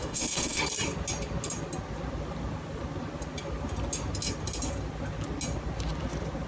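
Two yellow-crowned amazon parrots' beaks biting and crunching on a small green chew-toy block they are fighting over: a quick cluster of crisp clicks about half a second to a second in, then scattered single clicks.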